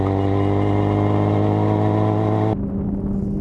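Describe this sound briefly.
Sport motorcycle engine heard from on board, running at a near-steady speed with slight rises and falls in pitch.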